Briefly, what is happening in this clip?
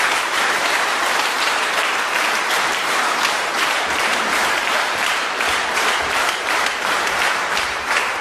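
A large concert audience applauding.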